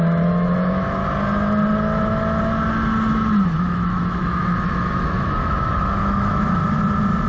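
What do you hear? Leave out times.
Motorcycle engine under way with wind rushing past the microphone.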